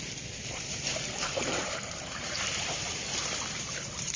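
Shallow muddy water sloshing and splashing in small, irregular splashes as people wade and grope through it by hand.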